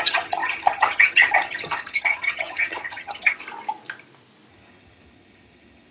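Water splashing and dripping as a safety razor is rinsed at the sink, with many small clicks and one light knock, stopping about four seconds in.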